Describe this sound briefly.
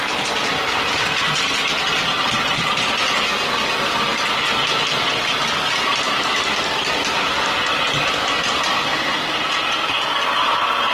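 Model train wheels rattling and clicking over the track, with a Heljan class 33/1's LokSound v4 sound decoder playing its diesel engine through a small 23 mm speaker.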